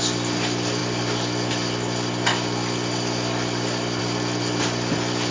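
Steady low electrical hum with several evenly spaced overtones, with a few faint ticks.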